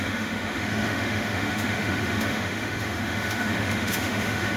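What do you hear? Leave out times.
Ambulance van's engine running, with road noise and a steady hum.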